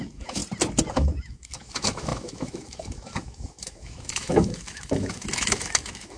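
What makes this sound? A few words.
birds, fishing net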